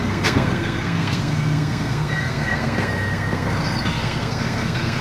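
Steady low drone of a fishing boat's engine, heard from inside the wheelhouse, with a single sharp knock about half a second in.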